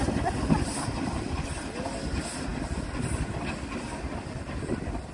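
Steam locomotive pulling away slowly: regular puffs of exhaust steam, about one every three-quarters of a second, over a low rumble of the train on the rails, growing a little fainter as it draws away.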